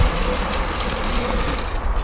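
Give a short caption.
Wind buffeting the microphone, a low, uneven rumble.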